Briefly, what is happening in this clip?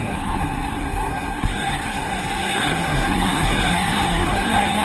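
Wind rushing over the microphone of a camera carried in paraglider flight, steady and slowly swelling and easing.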